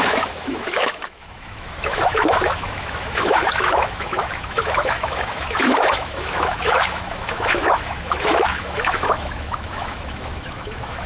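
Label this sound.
lapping water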